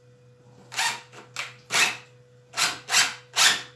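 Craftsman 20-volt impact driver driving a screw into wood in a series of short, loud bursts, about seven or eight, starting about a second in.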